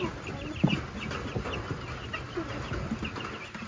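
Small flock of chickens: young chicks peeping in quick short calls throughout, with young hens clucking low underneath. A light knock about a second in.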